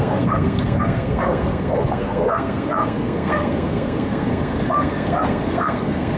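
A dog barking repeatedly in short, high yaps, about two a second, with a pause in the middle, over a low murmur of background noise.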